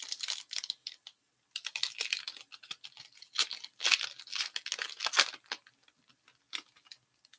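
A trading-card pack's shiny plastic foil wrapper being torn open and crinkled by hand, in three bursts of crackling over the first six seconds. A few faint clicks follow before it goes quiet.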